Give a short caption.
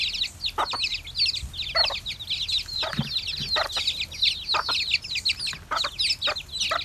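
A brood of chicks peeping constantly as they scramble over a worm, many high chirps overlapping.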